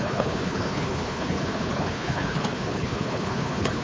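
Steady rush of flowing river water, an even noise without any rhythm.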